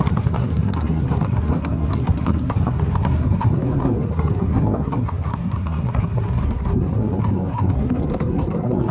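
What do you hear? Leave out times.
Horses' hooves clip-clopping on an asphalt road as a group of riders walks along, the ridden horse's steps closest.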